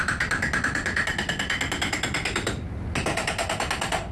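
Hand hammer rapidly striking a steel mounting pin to drive it through the excavator arm and breaker bracket, metal on metal with a ringing note, about nine blows a second. A run of almost three seconds, a short pause, a second shorter run, then a couple of single blows near the end.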